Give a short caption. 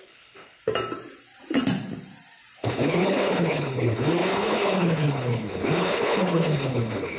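A metal spoon clinking and scraping against a glass blender jar as basil is stirred and pushed down.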